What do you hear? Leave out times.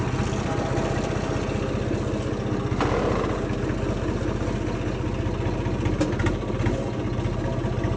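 Tractor diesel engine running steadily with a low, even drone, with scattered light rattles and clicks over it.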